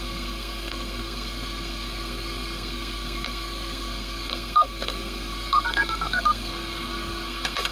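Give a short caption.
Touch-tone telephone dialing on a VHS tape's soundtrack.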